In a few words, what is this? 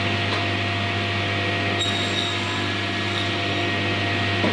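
panel saw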